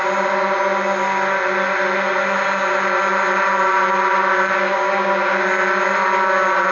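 DJI Mavic Pro quadcopter hovering, its four propellers giving a steady buzzing whine whose pitch wavers slightly.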